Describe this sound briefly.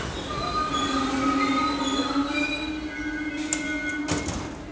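New York City subway trains running through the station.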